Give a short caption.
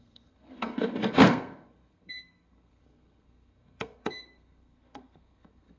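Air fryer being set up: a loud clatter.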